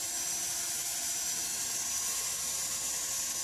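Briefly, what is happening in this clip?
Electric 450-size RC helicopter (CopterX Black Angel) in flight: the steady high-pitched whine of its motor and gears with rotor noise.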